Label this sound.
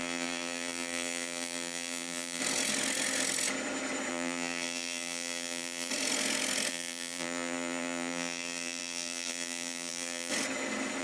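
wood lathe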